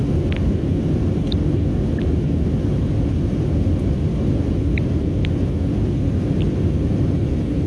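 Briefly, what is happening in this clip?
Steady low roar of a Boeing 737's jet engines and rushing airflow heard inside the cabin as the airliner climbs after takeoff.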